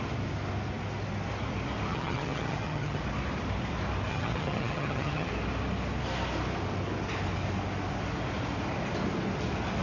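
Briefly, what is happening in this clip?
Small combination road roller (steel drum and rubber tyres) with its engine running steadily: a loud, constant low hum under a wide mechanical noise.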